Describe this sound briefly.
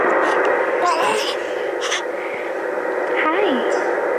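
A four-month-old baby's high-pitched, bird-like squawks and squeals in short bursts.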